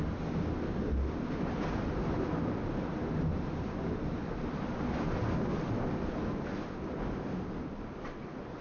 Latvia, Ventspils, on a pier's stones
close listening on Ventspils pier's stones